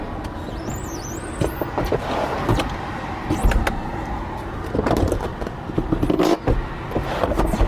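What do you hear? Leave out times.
Third-row split seats of a 2021 Toyota Sienna minivan being pulled by their release handles and folded down by hand into the floor well. A run of latch clicks, knocks and thuds as the seat sections drop.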